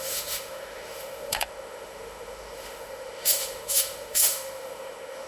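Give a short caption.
A short scrape.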